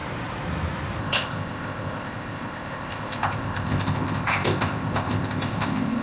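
Typing on a laptop keyboard: a single key click about a second in, then an irregular run of keystrokes from about two and a half seconds in.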